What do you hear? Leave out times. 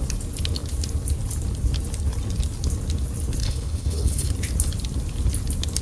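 Birch logs burning in a fireplace: frequent sharp crackles and small pops at irregular moments over a steady low rumble of the fire.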